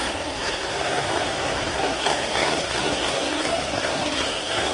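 Electric hand mixer running steadily, its beaters whipping cream and sugar into chantilly in a stainless steel bowl.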